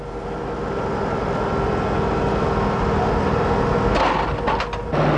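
Geismar PRD rail and sleeper positioning machine running along the track, its engine and hydraulics giving a steady hum. About three and a half seconds in there is a louder stretch of metallic knocks, and just before the end the sound switches abruptly to a lower, steadier engine hum.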